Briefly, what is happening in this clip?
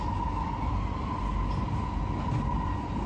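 Inside the cabin of a C151B metro train running between stations: a steady rumble of wheels on track under the whine of its IGBT-VVVF traction motors.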